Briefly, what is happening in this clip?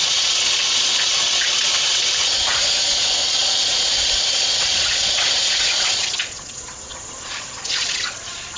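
Water running from a tap into a sink as hands wash under the flow.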